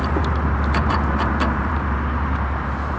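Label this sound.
weigh sling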